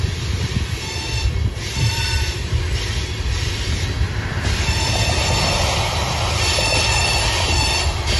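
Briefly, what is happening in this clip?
Loaded coal cars of a long freight train rolling past, a steady low rumble of wheels on rail with high-pitched steel wheel squeal.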